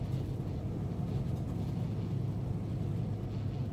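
Steady low rumble of a semi truck's engine and road noise inside the cab while it drives.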